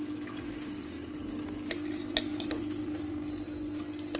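Philips ice cream maker's motor humming steadily while sorbet mix is poured in from a metal jug. A metal spoon clinks a few times against the jug and bowl.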